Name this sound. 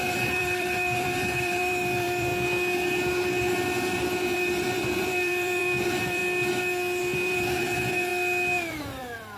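vacuum cleaner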